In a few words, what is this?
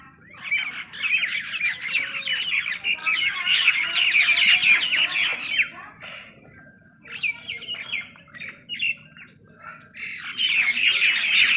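birds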